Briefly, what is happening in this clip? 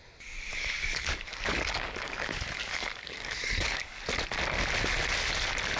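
Seawater sloshing and churning around a submerged waterproof camera in rough surf.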